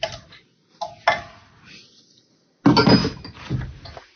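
Short metallic clinks and rattles of a hand tool working on the AC compressor's mounting bolts: a few separate clinks in the first second and a half, then a denser clatter about three seconds in.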